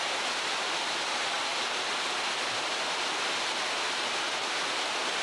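Steady rush of water from a resort pool's artificial waterfall pouring into the pool.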